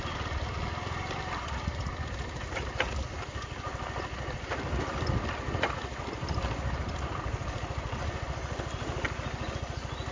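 Steady low rumble with a rapid flutter, from wind and movement noise on the microphone, with a few short high chirps about two and a half and five and a half seconds in.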